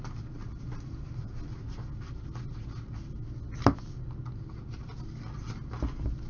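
Baseball trading cards sliding and rubbing against each other as hands flip through a stack, with one sharp click about four seconds in.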